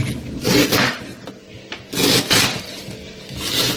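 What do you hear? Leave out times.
Kitchen knife slicing and dicing a raw onion on a plastic cutting board: crisp cuts through the onion layers and knife taps on the board, coming in irregular clusters with short pauses between.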